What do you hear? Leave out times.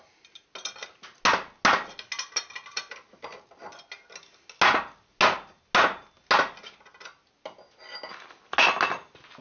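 Rawhide mallet striking a hot, twisted square iron bar bent into a ring over a steel cone mandrel, to round it without flattening the twist.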